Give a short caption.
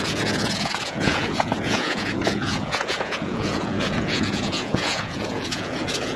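Microfiber towel rubbing over black plastic cowl trim and its rubber seal, working in a trim conditioner: an irregular scuffing and swishing, over a steady low hum.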